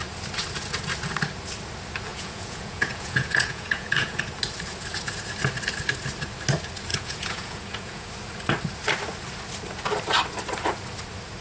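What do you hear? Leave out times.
Scattered small metal clicks, taps and scrapes as a screwdriver works the terminal screws and small metal parts of a vintage crank telephone's baseplate.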